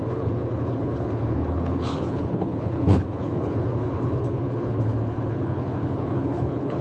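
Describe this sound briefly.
Concrete mixer truck running as it drives slowly along a wet road, a steady engine and road noise heard from the cab.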